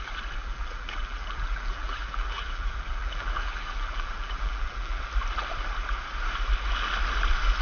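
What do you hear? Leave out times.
Whitewater rapids rushing steadily around a canoe, over a constant low rumble.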